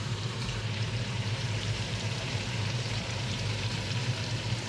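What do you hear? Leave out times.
Salmon fillets frying in melted butter in a steel pan: a steady sizzle, over a steady low hum.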